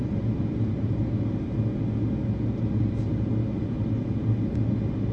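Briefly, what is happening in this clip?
Boeing 767-400 jet engines and airflow heard inside the passenger cabin as a loud, steady rumble with faint steady whining tones above it.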